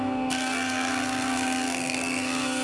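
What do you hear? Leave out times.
Jointer (surface planer) running with a steady machine hum.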